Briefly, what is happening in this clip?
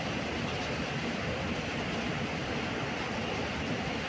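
Steady running noise of a passenger train, heard from inside the carriage as it crosses a river bridge. It is an even, unbroken rush that holds at one level throughout.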